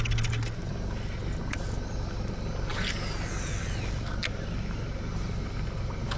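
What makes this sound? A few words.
boat motor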